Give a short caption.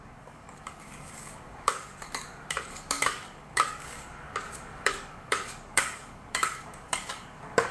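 A utensil scraping and knocking against the clear bowl of an electric food chopper as ground chana dal is emptied out into a tub: a run of irregular sharp clicks and short scrapes.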